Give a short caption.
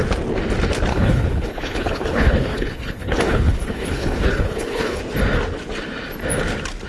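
Propain Rage 3 CF downhill mountain bike being ridden over rough ground: a steady rumble with many quick knocks and thuds from the wheels and frame hitting bumps.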